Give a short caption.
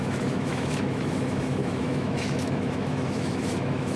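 Steady low mechanical hum. Light paper rustles and taps come and go over it as postcards are handled and set down on the desk.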